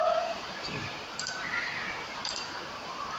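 Two faint computer mouse clicks about a second apart, each a short sharp tick.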